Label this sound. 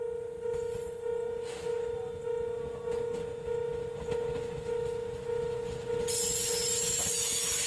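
crossing bell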